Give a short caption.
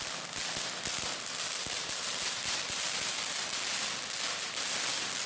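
Two small category 1 firework fountains spraying sparks.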